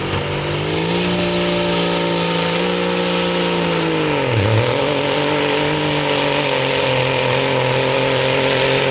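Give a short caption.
Peterbilt semi truck's diesel engine pulling the weight sled under heavy load.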